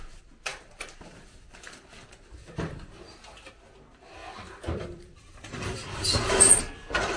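Metal clunks, scrapes and rattles of an old Tappan gas stove's enamelled steel oven door being opened and then shut, the handling growing busier in the last couple of seconds and ending in a sharp knock as the door closes.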